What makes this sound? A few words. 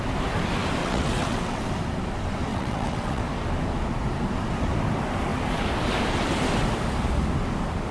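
ocean surf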